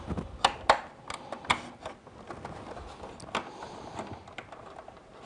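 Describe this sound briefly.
Irregular clicks and small knocks of hard plastic as a battery is worked into the battery compartment of a vintage 1980s Snake Mountain toy playset; the battery is a tight fit.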